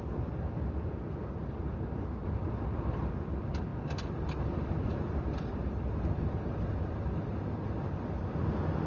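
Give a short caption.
Car driving at road speed.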